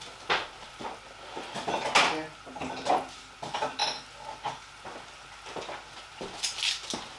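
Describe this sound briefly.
Garlic and guanciale sizzling in olive oil in a frying pan on a gas hob, with scattered knocks and clatter of the pan and utensils.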